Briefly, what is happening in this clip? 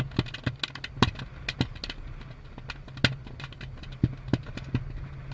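A burning pile of unserviceable ammunition, including 20mm and 5.56 NATO cartridges, cooking off.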